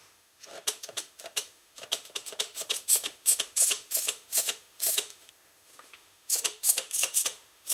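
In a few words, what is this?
spray bottle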